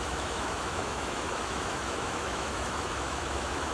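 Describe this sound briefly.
Shallow stream gurgling over stones and a small weir, a steady rush of water.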